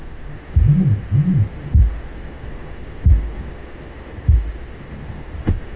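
Dull low thumps picked up by a microphone, about one every second and a quarter, over a steady low hum, with two short low rising-and-falling tones about half a second in.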